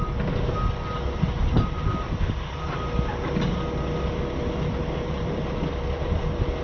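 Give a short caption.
Heavy machinery running with a steady low rumble, over repeated metal clanking and rattling.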